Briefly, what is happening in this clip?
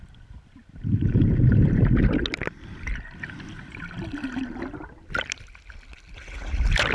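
Underwater sound of a snorkeler swimming, heard through the camera's waterproof housing.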